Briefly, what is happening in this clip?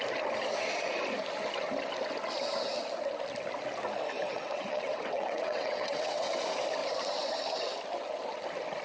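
Underwater sound picked up by a diver's camera: a steady watery rush.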